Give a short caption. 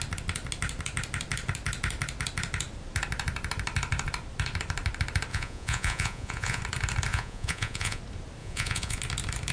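Keycaps on Gateron optical switches wobbled rapidly by hand, giving about ten short bursts of quick, high-pitched rattly clicking. The rattle is play in a switch housing that sits loose in the plate; a switch film fitted under the housing tightens it and cuts the rattle.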